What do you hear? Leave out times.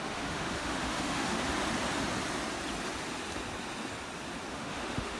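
Small waves breaking and washing up a sand and shingle shore.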